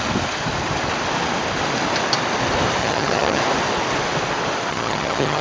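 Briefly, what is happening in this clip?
Steady rush of water and wind as a small racing sailboat moves fast under sail.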